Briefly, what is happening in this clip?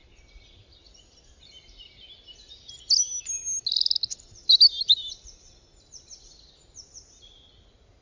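Small bird chirping and singing.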